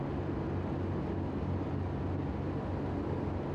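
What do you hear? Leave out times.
Steady low rumbling roar of a large blaze, with the constant hum of running engines beneath it.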